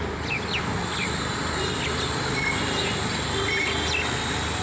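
Small toy quadcopter drone's motors and propellers buzzing steadily, with short bird chirps scattered through it.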